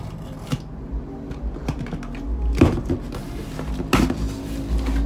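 A scalpel cutting open a cardboard shipping box: scattered small clicks and scrapes of the blade on the cardboard and tape, with two sharp loud clicks about two and a half and four seconds in.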